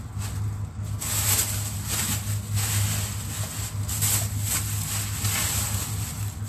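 Rustling and handling noises, irregular and scratchy, as things are moved about on a kitchen counter, over a steady low hum.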